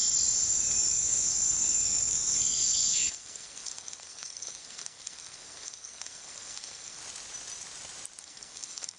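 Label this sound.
insects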